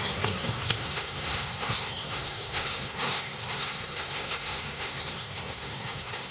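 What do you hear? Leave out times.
Insects chirring in a steady high drone, over rustling and wing flapping from a male ostrich displaying its wings.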